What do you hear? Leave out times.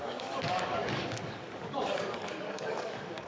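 Futsal match sounds in a large sports hall: players calling out to each other, with the ball being kicked and bouncing on the wooden floor, repeatedly throughout.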